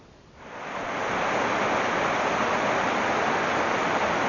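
Snowmelt stream rushing through a gap in a snowfield. It comes in about half a second in and then runs steadily, with one brief click near the end.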